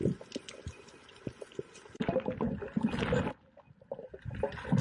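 Water sloshing and gurgling around a camera held underwater, with irregular knocks. A louder rush of water a little before the middle cuts off suddenly for under a second, then picks up again.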